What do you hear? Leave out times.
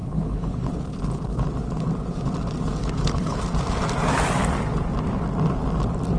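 Steady wind and road rumble on a bicycle's handlebar-mounted camera while riding.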